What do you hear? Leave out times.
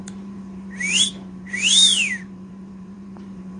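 Cockatiel whistling.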